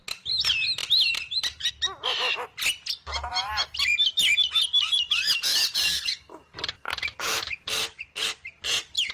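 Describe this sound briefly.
Javan mynas (jalak kebo) chattering, squawking and whistling over one another without pause, with many sharp clicking notes: a noisy flock-style myna lure call used to draw wild mynas in.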